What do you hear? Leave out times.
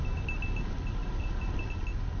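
Wind rushing over the handlebar-mounted camera of a road bike going downhill, with runs of rapid, even ticking from the rear freewheel as the bike coasts.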